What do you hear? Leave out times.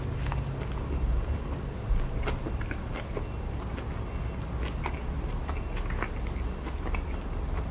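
A person biting into a chili-cheese-covered fried chicken sandwich.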